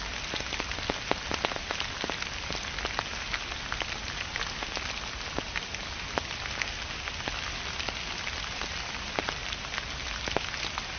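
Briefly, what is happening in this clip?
Gentle autumn rain falling steadily, with many separate drops striking close by as sharp little ticks over the even hiss of the rainfall.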